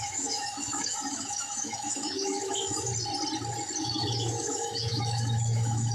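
Manual toothbrush scrubbing teeth, a wet, irregular scratching. A low hum comes and goes from about three seconds in, loudest near the end.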